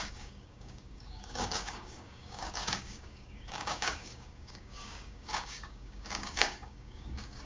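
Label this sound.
knife chopping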